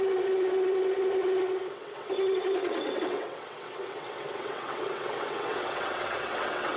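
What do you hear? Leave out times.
Milling machine spindle running while a hole is drilled and bored in an aluminum block: a steady motor hum with cutting noise that changes from stretch to stretch, briefly dropping out a few times.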